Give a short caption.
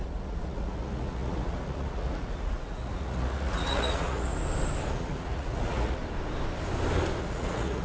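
Moving bus heard from its roof: a steady low engine and road rumble under wind rushing over the microphone.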